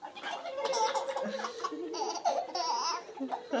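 A baby laughing while being tickled, in a run of high, squealing bursts that start about a third of a second in and keep going, with an adult laughing along near the end.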